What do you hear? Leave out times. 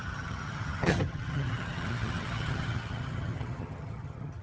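Aerial fireworks shells bursting.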